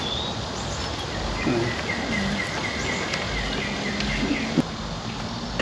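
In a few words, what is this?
birds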